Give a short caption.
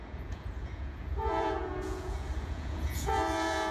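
A CSX freight train led by a GE C40-8W diesel locomotive sounds its air horn: a long blast, a short one and another long one, over the engines' low rumble.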